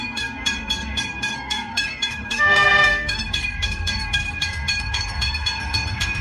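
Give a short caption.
Level crossing bells ringing quickly and steadily.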